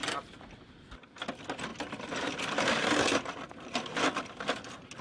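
Linked cannon cartridges clinking against each other and the metal ammunition box as a belt is handled and fed into the box: a quick run of light metallic clicks and rattles, busiest in the middle.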